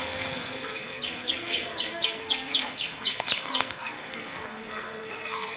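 Steady high-pitched trill of night insects. About half a second in comes a run of about eleven quick falling chirps from an animal, four a second, lasting about two and a half seconds.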